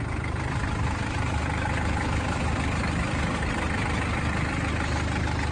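Toyota Land Cruiser Prado's diesel engine with a mechanical injection pump idling steadily with a low, even rumble.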